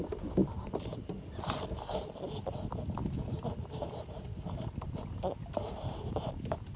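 A steady, high insect chorus from the riverside forest, with irregular light knocks and clicks from fishing line and gear being handled in a small boat.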